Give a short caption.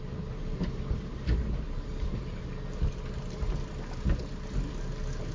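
Honda outboard motor running steadily at trolling speed, a low even hum. A few knocks and clicks from fishing gear being handled on the boat.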